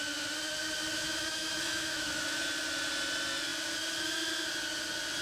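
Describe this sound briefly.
GEPRC CineBot30 cinewhoop's ducted propellers and motors whining steadily in flight.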